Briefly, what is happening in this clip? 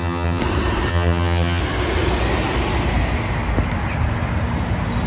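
Steady outdoor road-traffic noise: an even rumble and hiss of passing vehicles.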